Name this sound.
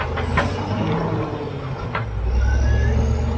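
bulldozer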